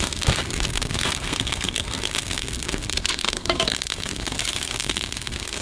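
Small stick fire crackling and popping as the freshly laid kindling catches, with a dense run of sharp irregular snaps.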